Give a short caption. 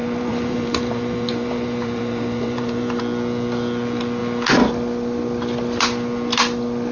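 Steady electrical mains hum, with a scattering of short sharp clicks and taps from handling wires and capacitor leads in a tube radio chassis.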